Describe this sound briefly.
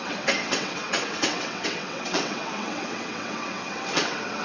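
Steady mechanical din of a swinging amusement-park thrill ride running.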